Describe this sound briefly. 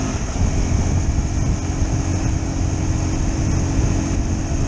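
A small sport motorcycle's engine running while riding, its pitch rising and dropping back several times with the throttle. Heavy wind rumble on the microphone runs under it.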